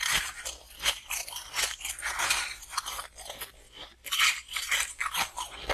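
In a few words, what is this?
ice eating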